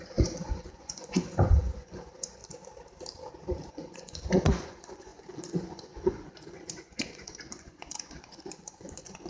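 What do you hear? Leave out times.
Irregular knocks, clicks and scrapes of a caver's gear and camera rubbing and bumping against rock while moving through a low cave passage.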